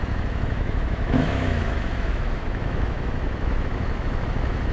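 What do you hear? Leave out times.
Husqvarna Norden 901's parallel-twin engine running steadily under way, heard from the bike with continuous wind and road noise.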